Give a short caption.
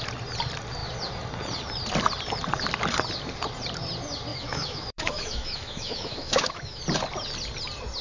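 Chickens clucking and chirping.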